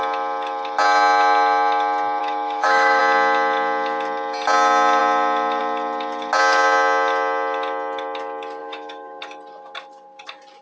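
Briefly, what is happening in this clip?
D&A wall clock's coil gong striking the hour.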